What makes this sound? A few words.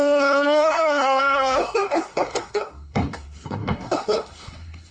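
human voice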